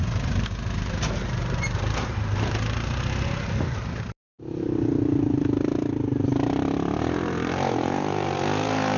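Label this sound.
UTV engine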